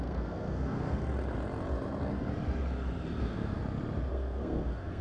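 Honda XRE300's single-cylinder engine running steadily as the bike rides slowly, with an uneven low rumble underneath.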